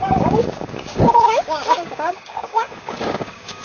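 Indistinct voice sounds with no clear words, broken by a sharp knock about a second in.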